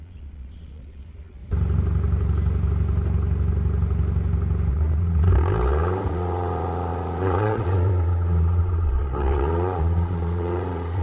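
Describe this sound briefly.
Mazda CX-7's 2.3-litre turbocharged four-cylinder through a cat-back exhaust.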